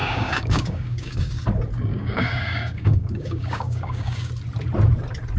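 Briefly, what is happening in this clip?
Knocks and scrapes of a large grouper being handled and lifted off a fiberglass boat deck, over a steady low hum.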